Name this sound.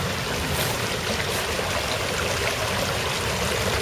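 stream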